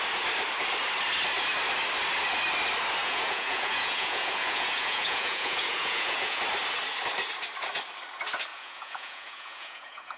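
Passenger train passing close by on the rails: a loud, steady rush of wheel and track noise that dies down about seven seconds in, leaving a few sharp clicks and knocks.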